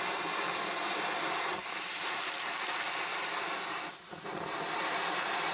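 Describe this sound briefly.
Consumer fountain firework spraying sparks with a steady, loud hiss.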